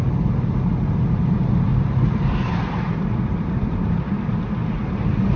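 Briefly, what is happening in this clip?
Classic American car's engine running low and steady while cruising, heard from inside the cabin, with a few brief clicks or rattles.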